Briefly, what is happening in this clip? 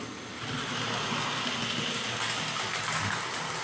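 Hornby Class A4 OO-gauge model locomotive with a tender-mounted motor running along the layout track: a steady motor whirr with wheel-on-rail rattle.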